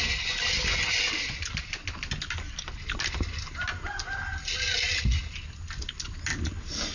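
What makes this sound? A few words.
animal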